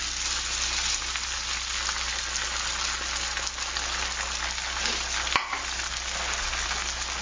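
Egg whites frying in a hot non-stick pan of broccoli and zucchini on high heat: a steady sizzling hiss as the whites hit the pan and set. A single sharp click about two-thirds of the way through.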